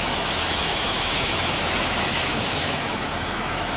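Nebula-I solid rocket motor, burning aluminium and ammonium-nitrate propellant, firing on a static test stand with a loud, steady rushing noise. About three seconds in, the highest hiss drops away.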